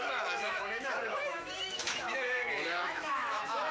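Several people talking at once, their voices overlapping, with a single sharp click about halfway through.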